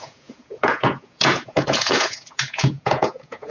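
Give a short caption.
Packaging of a hockey trading-card box being torn open and crinkled by hand: a run of irregular rustles, tears and crackles of paper and plastic wrapping.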